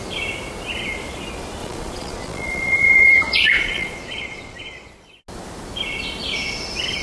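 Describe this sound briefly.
Small birds chirping in short quick groups of three or four notes over a steady background hiss.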